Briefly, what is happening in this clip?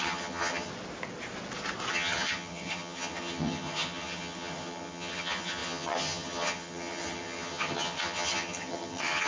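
Paper pages and inserts of a ring-bound planner rustling and sliding as they are handled, in short scattered bursts.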